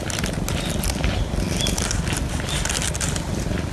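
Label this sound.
leaf rustling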